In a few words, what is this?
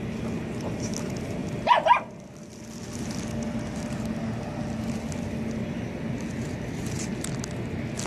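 animal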